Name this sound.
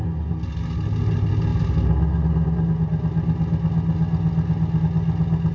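pickup truck engine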